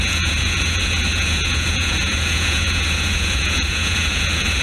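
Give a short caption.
Rotec nine-cylinder radial aero engine of a Nieuport 28 replica running steadily in cruise flight, heard from outside on the fuselage with heavy wind rush over the microphone. Level and pitch hold constant throughout, with no sign of a miss or power loss.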